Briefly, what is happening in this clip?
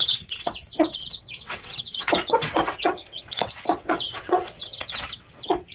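Mother hen clucking in quick runs of short clucks while she pecks at the feed with her chicks, the hen's food call to the brood. Over it the chicks keep up a constant high peeping.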